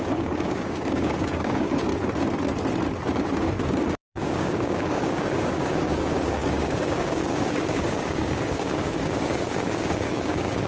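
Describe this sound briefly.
Heavy rain pelting a camper van, heard from inside the van.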